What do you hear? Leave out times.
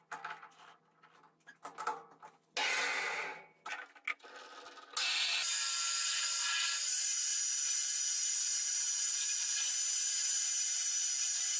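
Metal lathe turning a short steel bar held in a three-jaw chuck. Clinks and knocks of the bar being handled and clamped alternate with two long stretches of the lathe running, a steady sound with a high whine, while steel chips come off the bar.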